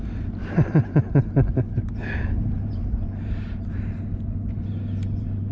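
A steady low engine hum, with a quick run of six or so short calls, each falling in pitch, about a second in.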